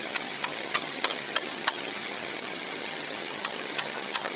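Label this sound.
hammer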